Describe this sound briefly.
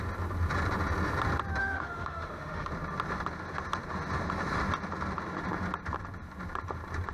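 Small steel family roller coaster train running along its track: the wheels rumble and rattle over the rails, with wind on the microphone.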